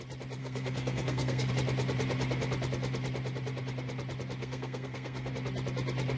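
Small electric R/C helicopter's motors and rotors spinning up and running steadily, with a low hum and a very fast buzzing chatter.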